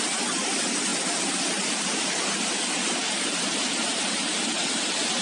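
Steady rush of falling and flowing water from a waterfall and its streams, dropping out for an instant near the end.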